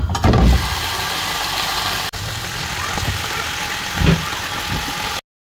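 Raw chicken strips dropped into a hot nonstick pot with two thuds, then sizzling steadily as they start to fry. A spatula knocks against the pot once near the end, and the sound cuts off suddenly.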